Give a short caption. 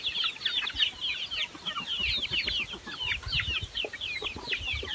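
A flock of young, half-grown chickens peeping constantly: many short, high, falling chirps overlapping without a break.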